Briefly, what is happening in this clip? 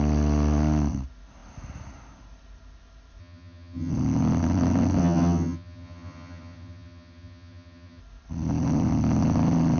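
A person snoring loudly in sleep.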